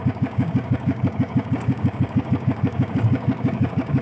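Small outrigger fishing boat's engine idling, an even chugging of about eight beats a second.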